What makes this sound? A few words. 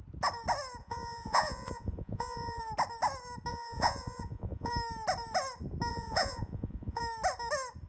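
squeaky toy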